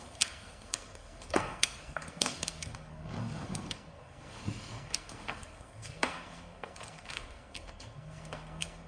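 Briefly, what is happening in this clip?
Hand wire stripper snipping and clicking on electrical wire as the insulation is stripped, a run of irregular sharp snips and clicks.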